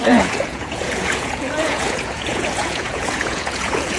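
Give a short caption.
Feet wading through shin-deep floodwater.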